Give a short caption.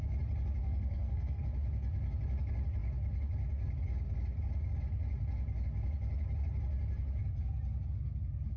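Ford 302 (5.0 L) V8 idling steadily at about 850 rpm, with a deep exhaust rumble. It runs quiet with no valvetrain tap or knock, the slipped roller rocker having been refitted.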